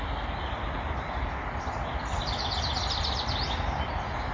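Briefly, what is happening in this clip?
Birds calling and singing in short, repeated trilling phrases over a steady low rushing noise, beginning after a brief moment of silence.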